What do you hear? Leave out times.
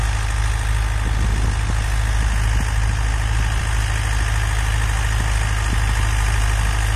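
Diesel engines of compact Dongfeng and Jinma tractors running steadily while working rotary tillers, a continuous low rumble.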